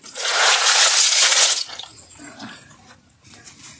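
Small shellfish shells clattering and clinking against each other as a hand stirs and rubs them in a plastic basin of water while washing them. It is loud for the first second and a half, then much quieter.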